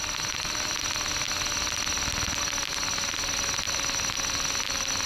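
Light aircraft engine at idle heard faintly through the cockpit intercom, a steady hum drifting slowly down in pitch after touchdown, under a hiss broken by frequent irregular static crackles.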